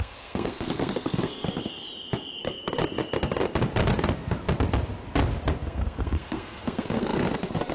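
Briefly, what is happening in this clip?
Fireworks barrage: rapid loud shell bursts and crackles in quick succession.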